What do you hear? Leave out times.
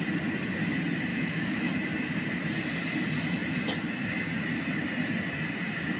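Crabs deep-frying in a wok of hot oil: a steady bubbling rush from the boiling oil together with the gas burner running under the wok.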